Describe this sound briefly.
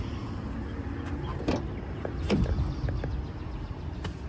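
Pickup truck cab door being unlatched and opened.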